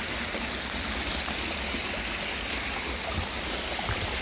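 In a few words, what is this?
creek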